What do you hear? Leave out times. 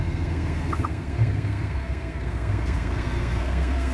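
Heavy truck's diesel engine running, heard from inside the cab.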